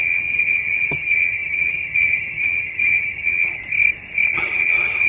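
Crickets chirping in a steady, even rhythm of about two and a half chirps a second.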